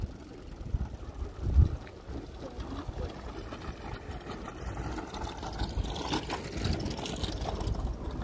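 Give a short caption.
Open-air ambience of a city square on foot, with faint bird calls over a low, uneven background.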